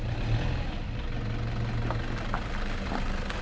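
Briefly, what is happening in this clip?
Toyota Hilux pickup's turbo-diesel engine running at low revs, a steady low hum, as the truck pulls slowly out through a gateway.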